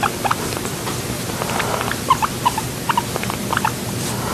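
Guinea pig making many short, soft squeaks, scattered irregularly.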